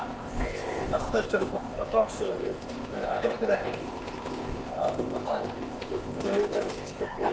Rue Jules Joffrin, Saint-Denis, France - Side of Covered Market, Saint Denis
This recording is one of a series of recording mapping the changing soundscape of Saint-Denis (Recorded with the internal microphones of a Tascam DR-40).
27 May, 11:00